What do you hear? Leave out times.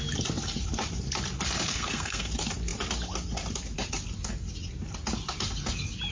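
Irregular splashes and sloshing of a person wading and groping by hand in shallow muddy water, with scattered sharp splats and drips.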